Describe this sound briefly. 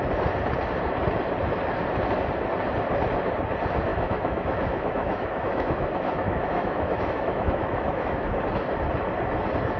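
Steam-hauled passenger train running steadily on the rails: a continuous rumble and clatter of the coach wheels over the track. The top end is dulled, as on an old cassette recording.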